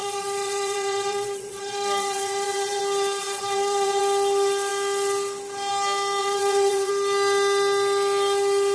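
CNC router spindle whining steadily at one high pitch, over the hiss of a V-bit cutting into a wooden door panel. The cutting hiss dips briefly twice, about one and a half and five and a half seconds in.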